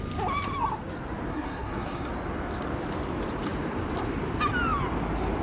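Gulls calling: a short call about half a second in, a falling call near four and a half seconds in, and a louder falling call at the very end, over steady background noise.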